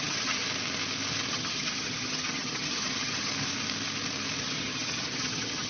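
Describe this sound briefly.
Sliced okra with garlic and onion sizzling steadily and faintly in hot oil in a nonstick frying pan while a spatula stirs it, with soft scrapes of the stirring.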